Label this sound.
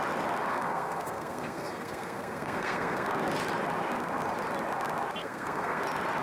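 ambient noise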